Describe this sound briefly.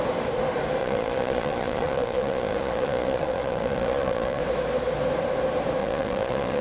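Tobu 9050 series electric train running at speed, heard on board.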